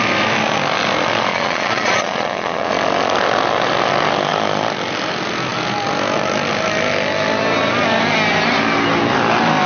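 A pack of dirt-track racing kart engines running hard, several overlapping pitches rising and falling as the karts go through the turn. The level dips briefly about halfway.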